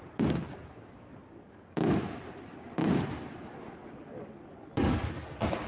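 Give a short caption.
Aerial firework shells bursting overhead.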